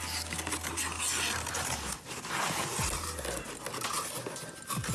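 Cardboard shipping box being handled: its flaps and insert rustle and scrape in short, irregular strokes as a boxed item is pulled out.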